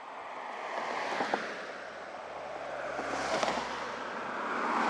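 Road traffic passing: tyre and engine noise from passing vehicles that swells and fades, peaking about three and a half seconds in and again near the end.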